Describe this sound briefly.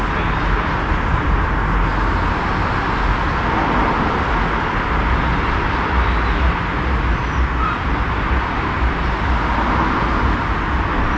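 Steady low rumble of urban background noise, with no distinct event standing out.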